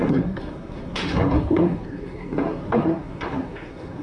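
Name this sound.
billiard balls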